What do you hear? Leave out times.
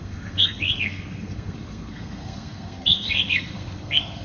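Red-whiskered bulbuls calling.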